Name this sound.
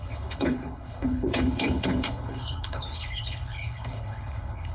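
dove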